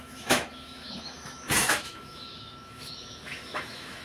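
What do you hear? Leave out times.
Handling sounds from ironing a fitted sheet on an ironing board: a few sharp knocks.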